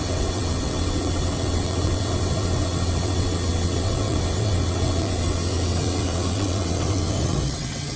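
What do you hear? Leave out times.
Samsung front-loading washing machine in the wash phase, its drum motor humming steadily as the drum tumbles the load through water and suds.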